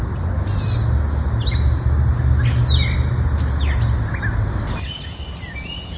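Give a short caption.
Songbirds singing over a low traffic rumble.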